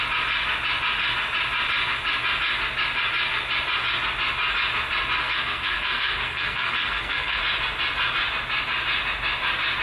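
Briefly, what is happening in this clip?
Steam locomotive chuffing steadily with a hiss of steam, as the MTH 999 O gauge model steam engine crosses the bridge.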